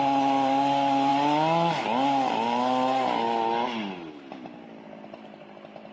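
Chainsaw running at high revs, cutting into a felled log, with brief dips in revs about two and three seconds in. About four seconds in it comes off the throttle: the engine sound drops sharply, then falls in pitch and fades out, with a few light clicks.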